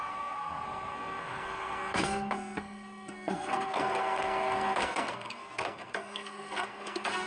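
Puffed rice cake machine running: a steady mechanical hum, with one loud short burst nearly two and a half seconds in and a string of sharp clicks and knocks after it.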